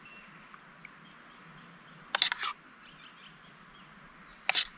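A spoon clattering and scraping against a Trangia cook-set pot and plate while meatballs are served out: a quick run of knocks about two seconds in, and one more short clatter near the end. Faint bird calls in the background.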